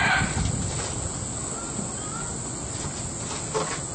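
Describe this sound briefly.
Steady high-pitched drone of insects, unbroken throughout.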